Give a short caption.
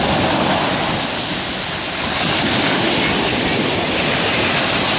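Small sea waves washing up a beach.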